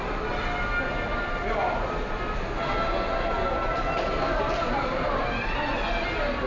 Miramar Entertainment Park, Taipei City - Shopping malls
Walking around the shopping mall, Binaural recordings, Zoom H4n+ Soundman OKM II
Taipei City, Taiwan